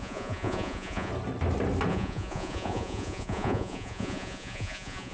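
Water running from a tap and splashing, with scattered knocks of things being handled.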